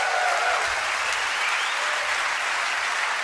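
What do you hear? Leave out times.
Large theatre audience applauding steadily.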